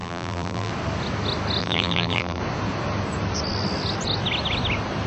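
Small birds chirping over a steady background hiss: two quick runs of short, high notes and a single held high whistle between them.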